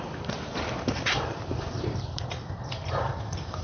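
A few faint, scattered taps and clicks from a cloth tape measure being handled and wrapped around a potted apricot tree trunk, over a low steady background hum.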